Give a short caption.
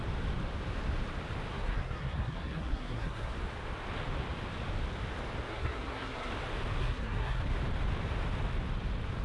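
Strong wind buffeting the microphone over a steady rush of water.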